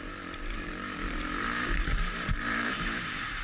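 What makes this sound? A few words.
motorcycle engine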